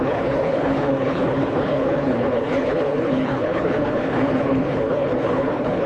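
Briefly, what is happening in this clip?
A pack of two-stroke motocross bikes racing, several engines running hard at once in a steady, dense mix of engine notes.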